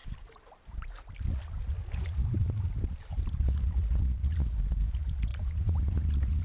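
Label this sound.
wind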